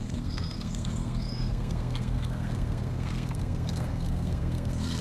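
Birds calling in short whistled notes and quick down-curving chirps, several times, over a steady low hum, with a few light clicks.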